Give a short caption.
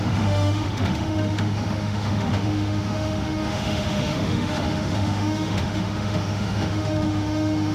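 Caterpillar M318C wheeled excavator's diesel engine running steadily under load as the boom and bucket dig into a pile of soil.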